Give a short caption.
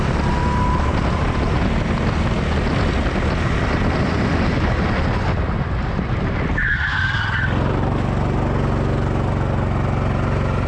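Car driven hard on a race circuit: engine running steadily under heavy road noise, with several short tyre squeals.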